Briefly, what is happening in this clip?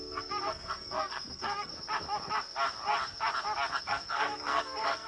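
A large flock of American flamingos calling, many short honking calls overlapping in a continuous chatter, with a few deeper, longer notes mixed in.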